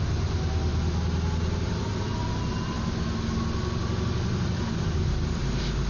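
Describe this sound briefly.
Interior running noise of a Solaris Urbino 8.9 city bus under way: a steady low engine and drivetrain rumble with road noise.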